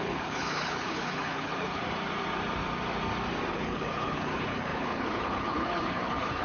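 Steady city traffic noise: a continuous hum and hiss of cars and buses, with a few short rising-and-falling calls.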